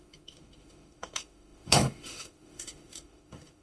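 Small plastic clicks and taps from the hotend's front cooling fan being lifted off and the plastic hotend housing being handled. There is one louder knock about two seconds in.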